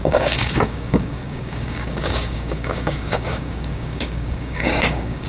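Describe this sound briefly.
A sheet of paper being handled and bent by hand: scattered soft rustles and a few sharp clicks.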